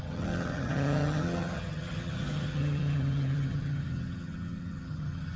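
Motorcycle engine accelerating hard, its pitch climbing steadily, then dropping sharply at an upshift about two seconds in, after which it holds and slowly falls as the throttle eases, with wind rushing over the helmet-camera microphone.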